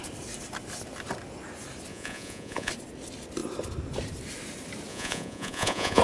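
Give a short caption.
Light clicks and knocks of a metal bumper mounting bracket being handled.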